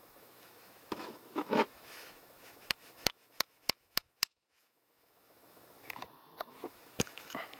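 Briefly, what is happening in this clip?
Hand-loading a .45-calibre black-powder derringer: scattered sharp metallic clicks and taps with scraping and rustling as a ball is pressed into the muzzle and the pistol is handled.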